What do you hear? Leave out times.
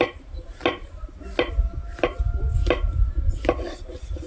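Kitchen knife slicing brown mushrooms on a wooden cutting board.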